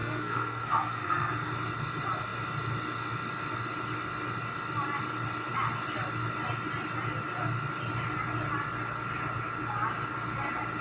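Steady hum with several constant high whines from a standing Taiwan Railway EMU3000 electric multiple unit's onboard equipment, with faint voices mixed in.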